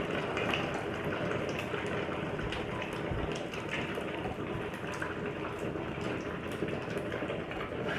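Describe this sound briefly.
Egg-coated cilor balls on bamboo skewers deep-frying in oil over medium heat: a steady sizzle with scattered small crackles and pops.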